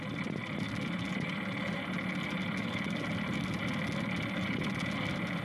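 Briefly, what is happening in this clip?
Longboard wheels rolling steadily over pavement, with a few short sharp knocks now and then.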